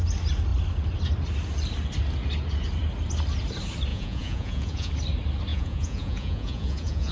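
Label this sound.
bird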